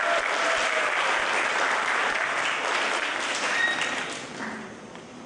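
Audience applauding, a dense clapping that dies away about four and a half seconds in.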